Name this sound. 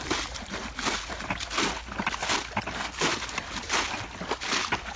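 water splashing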